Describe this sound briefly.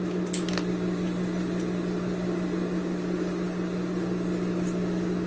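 Steady low electric hum, with three brief sharp clicks.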